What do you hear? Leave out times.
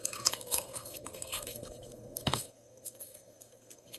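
Hands handling slime and plastic slime containers, giving bursts of crackling, crunching clicks.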